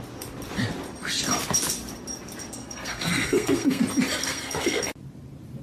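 A dog giving a quick string of short, high cries that bend in pitch, amid a rustling noise, loudest a little after the middle and cut off abruptly about five seconds in.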